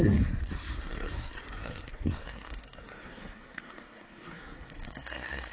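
Fishing reel clicking and whirring in two stretches as a hooked chinook salmon is played on a bent rod. Wind buffets the microphone, most strongly at the start.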